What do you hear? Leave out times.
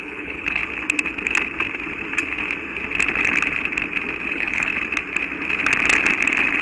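Mountain bike rolling fast over a gravel road: tyre and wind noise on the camera microphone, with the bike and camera mount rattling over bumps.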